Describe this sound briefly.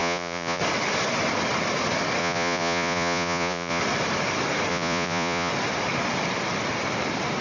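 Steady rushing roar of a landslide, rock, mud and water pouring downhill.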